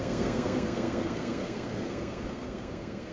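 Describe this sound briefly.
Small waves washing onto a beach.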